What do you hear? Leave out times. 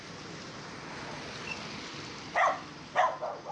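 Dogs barking.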